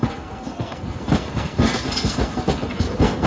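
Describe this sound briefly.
A Hiroshima Electric Railway 800-series streetcar rolls through the station pointwork.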